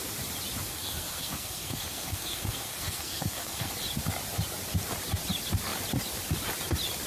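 Hoofbeats of a barefoot, newly unshod horse trotting over grass and hard, uneven ground, dull thuds at about four a second that grow louder as it comes closer in the second half.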